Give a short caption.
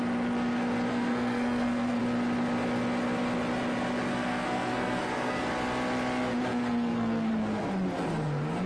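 MG ZR 105 race car's 1.4-litre four-cylinder engine running hard at high, steady revs.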